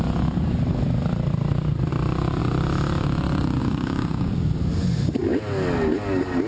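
Off-road dirt bike engines running close by as the bikes creep up a muddy climb. About five and a half seconds in, one engine starts revving up and down in quick repeated throttle blips.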